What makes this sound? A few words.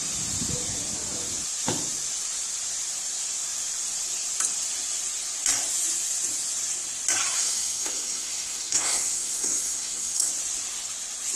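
frying food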